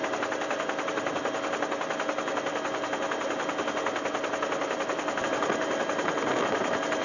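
Helicopter running, its rotor blades chopping at a rapid, even beat with a steady high whine above it.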